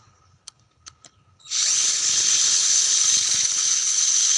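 A few faint clicks, then about 1.7 s in a Benz Werkz BZ-8004 cordless battery drill starts and runs steadily at full speed, its motor whining as the bit grinds into a cast concrete wall.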